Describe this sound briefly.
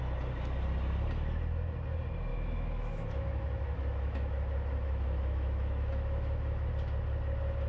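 Heavy truck diesel engine, the CAT C15 of a 2006 Peterbilt 379, running steadily at low revs. A few faint sharp ticks sound now and then.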